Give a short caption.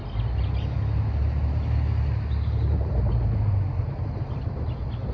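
Night-time outdoor ambience.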